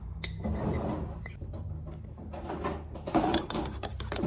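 Instant coffee being spooned from a glass jar into a ceramic mug. A sharp click comes about half a second in, then scraping, and a quick run of spoon clicks and scrapes near the end.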